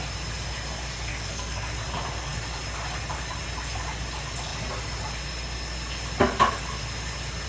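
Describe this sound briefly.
Kitchen cleaning: a steady hiss under faint clinks of items being handled at the counter.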